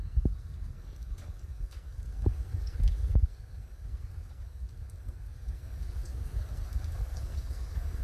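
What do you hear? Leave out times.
Thick tomato stew bubbling and spitting as it fries in a stainless steel pan, with scattered pops and a few sharp knocks.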